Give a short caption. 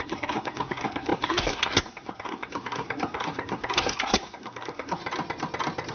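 A 1915 Root & VanDervoort 1.75 hp single-cylinder hit-and-miss engine running unloaded.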